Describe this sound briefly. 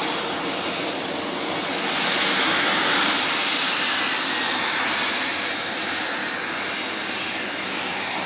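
Twin Pratt & Whitney PW530A turbofans of a Cessna 550B Citation Bravo business jet running at taxi power. They make a steady jet whine and hiss that swells and eases gently as the aircraft taxis.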